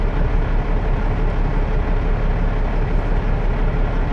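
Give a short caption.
Diesel engine of a Peterbilt heavy-duty rotator wrecker running steadily at a constant speed, loud and close. A couple of faint clicks come over it.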